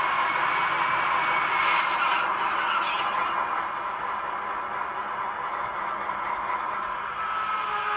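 Roco H0-scale model of a ČD class 754 diesel locomotive running slowly along the track, a steady hissing run sound with thin whining tones; near the end the whine falls in pitch.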